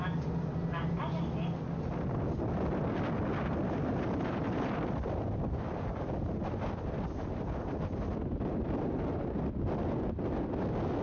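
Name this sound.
wind noise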